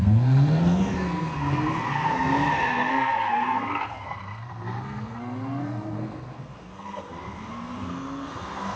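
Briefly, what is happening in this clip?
Cars drifting: engines revving hard, their pitch repeatedly climbing and dropping, while the tyres squeal and skid.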